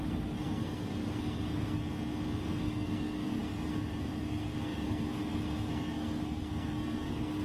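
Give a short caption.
Boeing 737-800's CFM56-7B turbofan engines running at takeoff power during the initial climb, heard inside the cabin over the wing. It is a steady drone with a strong low hum and a set of high, whining fan tones above it.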